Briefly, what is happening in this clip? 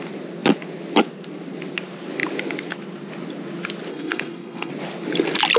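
Fishing pliers working a popper's hooks out of a small fish's mouth in shallow water: light metal clicks and scrapes.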